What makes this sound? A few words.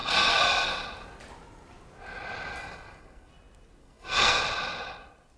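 sigh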